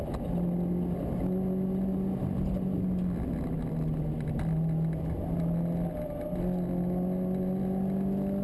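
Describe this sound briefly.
Renault Clio 172 Cup's 2.0-litre four-cylinder engine heard from inside the cabin while lapping under power. Its note climbs slowly through each gear and drops back at the gear changes several times.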